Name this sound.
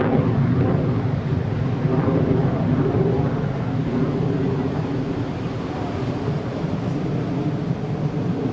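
jet engine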